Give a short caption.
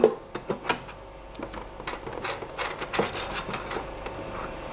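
Sharp clicks and small knocks of hands on the Creality LD-002H resin printer's build plate as its locking screw is tightened during bed leveling.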